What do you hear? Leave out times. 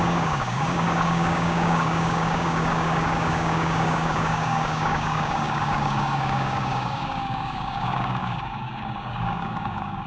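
Motorcycle engine running as the bike rides down a winding mountain road, heard from an onboard camera with wind rush over the microphone.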